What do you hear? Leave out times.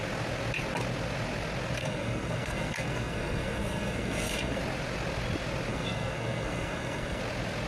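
Small plastic toy-house parts being handled and fitted together, giving a few sharp light clicks, over a steady low background hum.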